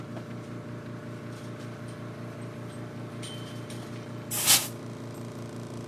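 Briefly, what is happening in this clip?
Air compressor running steadily with a pulsing hum, for airing up a bicycle tyre.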